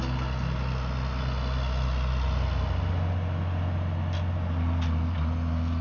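John Deere 7600 tractor's diesel engine running as it pulls away with a mower, a steady low drone that changes note about halfway through.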